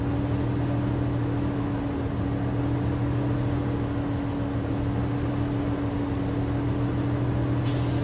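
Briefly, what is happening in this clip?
DD15 diesel engine in a Freightliner Cascadia running steadily at a raised speed of about 1,600 rpm during a parked DPF regeneration.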